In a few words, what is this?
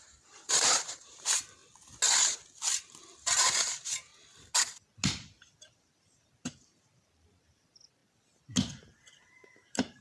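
digging tool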